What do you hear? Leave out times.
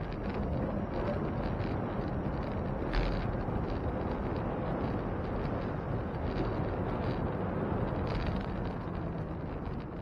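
Wind buffeting the microphone of a camera riding on a moving bicycle, a steady rumbling rush, with about five sharp knocks spread through it.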